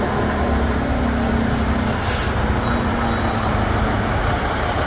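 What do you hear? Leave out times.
Diesel engines of a fire engine (a Spartan MetroStar pumper) and a tractor-drawn aerial ladder truck running at low speed as they come closer. The steady low rumble grows somewhat louder.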